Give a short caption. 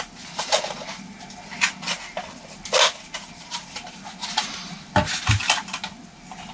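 Clear plastic packaging bags crinkling and rustling in spurts as parts are handled, with three sharp taps of parts knocking against the bench.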